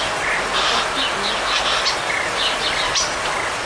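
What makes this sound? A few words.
bird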